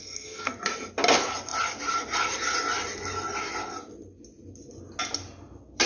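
Wooden spatula scraping and rubbing over the bottom of a nonstick kadai, spreading melted ghee around the pan. The scraping stops about three and a half seconds in, followed by a couple of light knocks.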